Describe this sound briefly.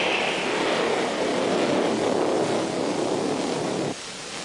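Jet engines of a Lockheed Blackbird reconnaissance aircraft running: a steady high whine over a loud rushing roar.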